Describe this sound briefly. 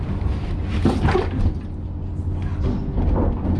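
Steady low drone of a fishing boat's engine heard inside the wheelhouse, with irregular knocks, creaks and scrapes from loose fittings and furniture.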